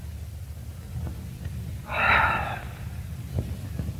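Steady low hum of an old film soundtrack, broken about two seconds in by a short breathy rush of noise, with a couple of faint clicks.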